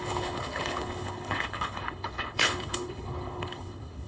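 A thin clear plastic carrier sheet crinkling and rustling as it is lifted off and handled over a cotton shirt, with one sharp, louder crackle about two and a half seconds in. A faint steady hum comes and goes underneath.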